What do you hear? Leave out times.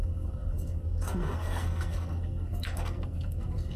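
Chewing and the handling of boiled seafood: crab legs and lobster shell being pulled apart and bitten, with a few short sharp clicks and cracks, over a steady low hum.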